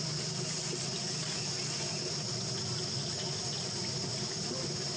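Steady high-pitched chirring of insects, with a faint low hum beneath.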